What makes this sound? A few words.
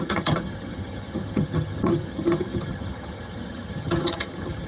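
torque wrench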